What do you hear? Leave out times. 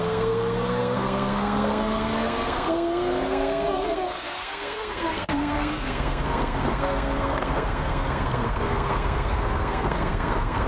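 Lamborghini Murciélago LP640's V12 at full acceleration, heard from inside the cabin.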